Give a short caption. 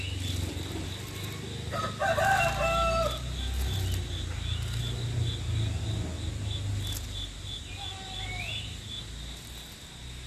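Outdoor ambience.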